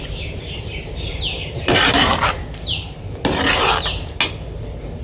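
A spatula scraping and stirring in a pot of khichuri as the ground spices are worked in: two rasping strokes about one and a half and three seconds in, with a couple of light clicks after.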